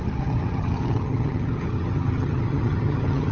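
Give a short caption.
Massey Ferguson 241 tractor's three-cylinder diesel engine running steadily.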